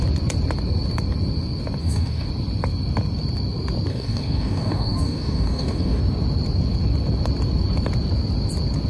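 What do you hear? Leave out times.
Wood fire crackling in a small metal fire-pit bowl.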